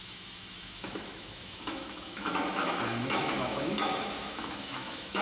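Minced lamb sizzling in a stainless steel sauté pan on a gas flame, with a metal spoon scraping and clinking against the pan as it is stirred, the clinks starting about a second in and coming thick and irregular from about two and a half seconds.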